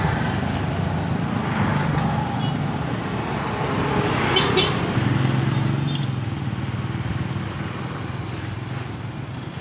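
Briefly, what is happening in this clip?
Road traffic going by close at hand.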